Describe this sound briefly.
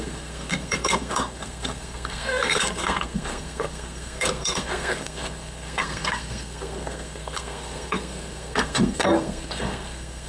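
Irregular metal clinks and knocks of a wrench working the brass valve retaining nuts on an aluminium refrigeration manifold as it is handled on a table.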